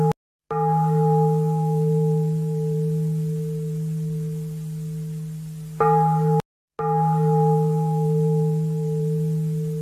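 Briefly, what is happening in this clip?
A struck bowl bell ringing with a deep hum and higher overtones that slowly fade.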